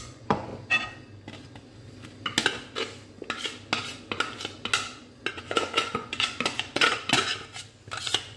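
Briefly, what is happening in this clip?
A spoon knocking and scraping on kitchen bowls, many sharp irregular clinks as chopped coriander and mint are scraped out.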